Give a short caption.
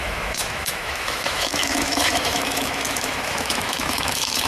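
Hot water poured from a metal camp pot into a press mug of ground coffee, filling with a steady hiss. A few sharp clicks stand out.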